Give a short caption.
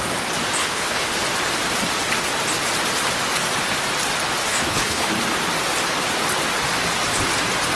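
Heavy rain falling steadily: an even hiss with scattered small drop ticks.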